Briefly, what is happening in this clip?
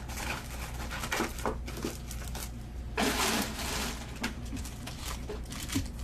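Foil wrappers of 2018 Bowman's Best baseball card packs being torn open and crinkled in repeated bursts.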